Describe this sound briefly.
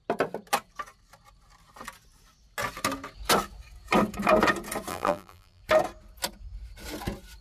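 Green bamboo tubes being split lengthwise with a machete.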